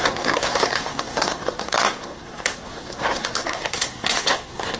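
Sheets of paper being picked up and laid together: irregular rustling with light taps, the sharpest about two seconds in.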